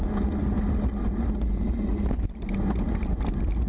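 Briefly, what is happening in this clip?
Loud, steady low rumble of wind buffeting and rough-ground vibration on a camera carried on a mountain bike ridden fast over a dirt track, with scattered knocks from bumps.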